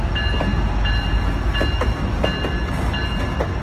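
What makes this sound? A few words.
freight train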